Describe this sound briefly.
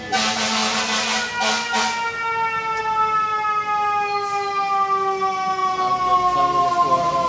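Fire truck siren wailing, its pitch falling slowly throughout.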